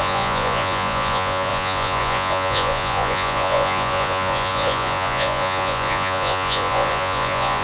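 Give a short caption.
Aquarium water noise: a steady trickling and bubbling with small ticks, over a steady low hum.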